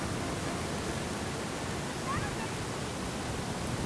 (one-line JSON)
{"title": "Knockfennell, Co. Limerick, Ireland - Knockfennel summit", "date": "2013-07-18 15:15:00", "description": "We finally made it all the way up to the summit of Knockfennel. Here, mainly wind and buzzing insects can be heard. Some birds can be heard in a distance, below the hill. The visual view and the acouscenic soundscape is breathtaking.", "latitude": "52.52", "longitude": "-8.53", "altitude": "147", "timezone": "Europe/Dublin"}